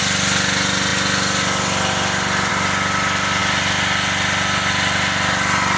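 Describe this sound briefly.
Portable generator engine running steadily with an even, unbroken drone.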